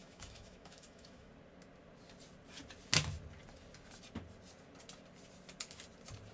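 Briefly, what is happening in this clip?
Trading cards being handled with gloved hands: faint sliding and rustling of cards and clear plastic card sleeves.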